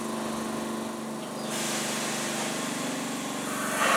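Idling MBTA Orange Line 01200-series subway car at a platform, its onboard equipment giving a steady, several-toned hum. A hiss joins a little under two seconds in, and a louder rush of noise comes in near the end.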